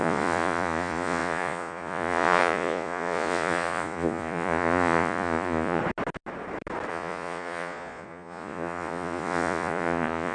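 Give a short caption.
Skis carving down a groomed slope.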